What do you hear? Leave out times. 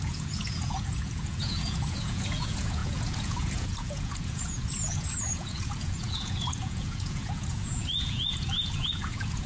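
Steady running water of a stream.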